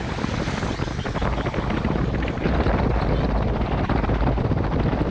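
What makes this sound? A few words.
wind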